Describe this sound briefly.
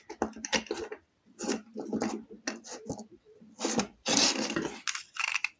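A small screwdriver working the brass terminal screws of a plastic switch board while copper wires are handled: irregular short clicks, scrapes and rattles.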